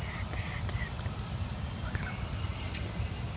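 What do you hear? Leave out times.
Wild songbirds singing faintly over a steady low background rumble.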